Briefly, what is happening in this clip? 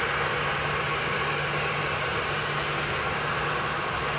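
Boeing 737-800's CFM56-7B turbofan engines running at taxi idle: a steady rushing hum with a low drone underneath, no rise or fall.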